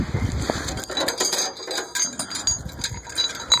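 Loose steel gears and sprockets clinking together as they are handled, a run of light metallic clicks with short high rings. A dull rumble of handling noise comes in the first second.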